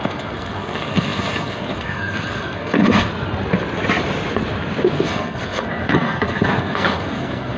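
Handling knocks from a helmet with a cased action camera being moved about in a plastic motorcycle top box: a loud thump about three seconds in, another about six seconds in, and lighter clicks and taps between, over a steady background hiss.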